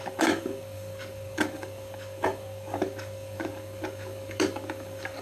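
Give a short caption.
Irregular small clicks, taps and knocks of hard plastic as a screwdriver unscrews the battery-compartment cover of a plastic toy ATM savings bank and the cover is worked loose and lifted off.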